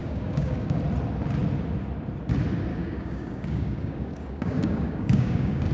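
Volleyballs being struck and bouncing on a sports-hall floor, scattered sharp thuds roughly a second apart that echo in the large hall.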